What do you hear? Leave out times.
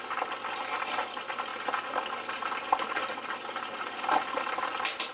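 Oil sizzling and crackling as supermarket yakitori skewers shallow-fry in a frying pan, a dense patter of small pops.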